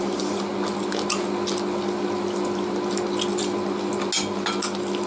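Eating by hand: soft wet squishing and small clicks of fingers working roast chicken and rice, with chewing, over a steady low hum. A steel spoon clicks twice against the steel gravy bowl near the end.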